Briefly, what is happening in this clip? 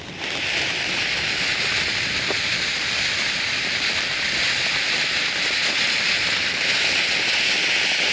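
Consumer firework going off.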